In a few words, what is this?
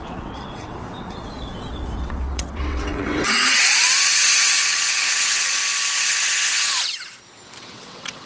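mitre saw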